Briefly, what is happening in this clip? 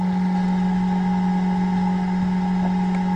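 Steady electrical hum of an egg incubator, a low drone with a fainter higher tone above it. A few faint, short high peeps come from hatching Chinese painted quail chicks now and then.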